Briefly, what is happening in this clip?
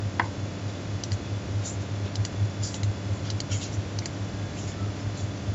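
A few scattered clicks from a computer mouse over a steady low hum.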